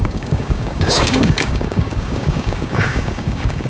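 Horses' hooves clopping as a team pulls a stagecoach: a steady run of low thuds.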